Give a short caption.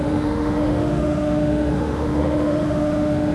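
Stadler FLIRT electric multiple unit: a steady electrical hum at one constant pitch over a low rumble.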